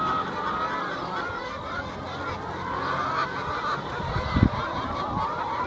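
A large flock of brown hens clucking and calling, many wavering calls overlapping. A few low thumps come in about halfway through.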